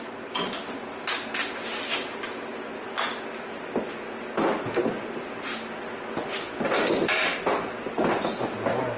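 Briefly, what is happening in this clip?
Scattered clicks, knocks and clatter of hand tools and parts being handled over a steady low shop background, including an air impact wrench being set down.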